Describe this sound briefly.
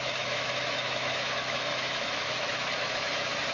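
Engine of a Turbo Sawmill swing-blade sawmill running at a steady pace, an unbroken drone with a constant low hum.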